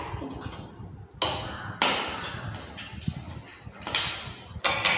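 Metal forks clinking and scraping against ceramic plates of noodles, with several sharp clinks about a second apart.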